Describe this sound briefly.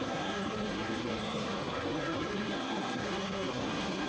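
Steady heavy-industrial machinery noise in a large steel-fabrication hall: a continuous din with several steady whining tones over it.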